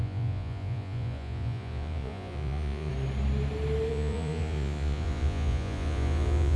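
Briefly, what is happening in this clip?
A Northern CAF Civity multiple unit running along the platform close by.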